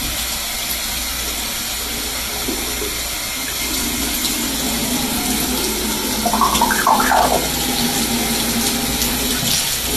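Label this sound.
tap water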